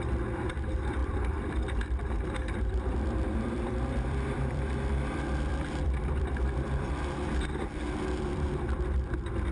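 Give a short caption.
XY 1100R 4x4 buggy's engine running hard, its pitch rising and falling with the throttle as it is driven fast over a rough dirt trail. A few sharp knocks come through, heard very loud from on board.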